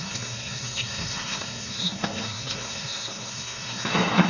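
A large fire crackling and popping over a steady outdoor hiss, with a louder surge of noise about three and a half seconds in.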